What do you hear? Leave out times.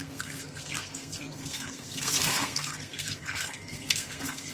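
Tap water running into a stainless-steel kitchen sink and plastic basin as peeled shrimp are rinsed by hand, with splashing.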